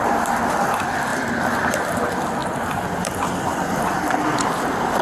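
Steady outdoor background noise picked up by a body-worn camera as the wearer walks, with a few light clicks and a sharp clack near the end.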